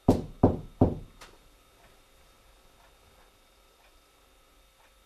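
A hand knocking three times in quick succession on a hard surface. A faint steady ticking follows, about twice a second.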